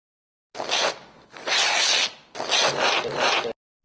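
Whipped-cream dispenser spurting cream in three hissing, sputtering bursts.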